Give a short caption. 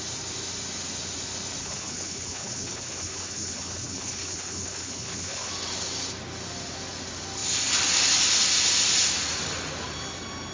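Gantry CNC machining center peck drilling with coolant spraying at the tool: a steady loud hiss over a low machine hum.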